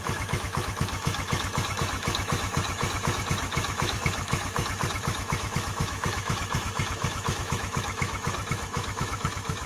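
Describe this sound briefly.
Honda Dio scooter's single-cylinder engine idling, a steady, fast pulsing exhaust beat.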